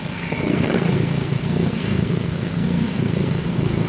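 Domestic cat purring faintly and steadily while being stroked, the purr starting about half a second in.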